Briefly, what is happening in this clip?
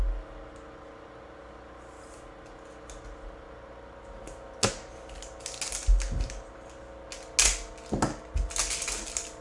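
Trading cards being handled.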